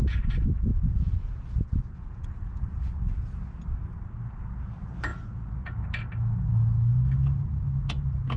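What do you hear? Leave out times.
Scattered metallic clicks and clinks of a front brake caliper, its bracket and hand tools being handled and fitted at a car's wheel hub, over a low rumble that swells now and then.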